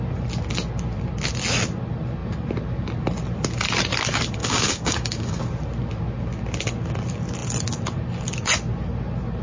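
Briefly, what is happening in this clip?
Wrapper being peeled and torn off an LOL Surprise doll ball by hand: irregular crinkling and tearing rips.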